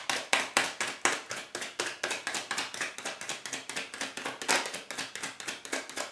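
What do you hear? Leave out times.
Tarot deck being shuffled by hand.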